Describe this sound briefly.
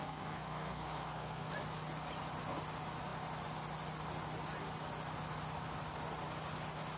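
Steady, high-pitched chorus of late-summer insects, such as crickets, droning without a break.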